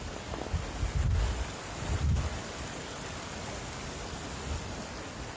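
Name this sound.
creek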